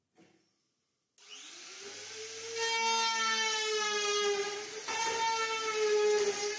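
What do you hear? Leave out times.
Light clicks and knocks of tool handling.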